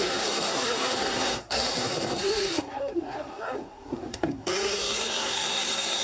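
Cordless drill boring a hole through a wooden cabinet panel, its motor running at a steady high speed with a short break about a second in. After a quieter stretch, a handheld vacuum runs steadily for about two seconds near the end, sucking up the sawdust.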